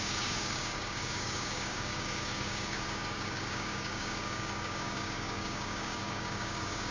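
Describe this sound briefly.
Pressure washer running steadily.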